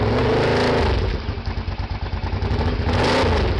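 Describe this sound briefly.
2008 Kawasaki Brute Force 750's V-twin engine running loudly through a full Muzzy exhaust.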